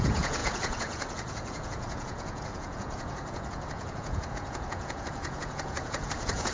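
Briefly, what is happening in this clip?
Flapping-wing ornithopter's small brushless motor and gear drive beating the wings, heard as a fast, steady mechanical ticking. Wind rumbles on the microphone.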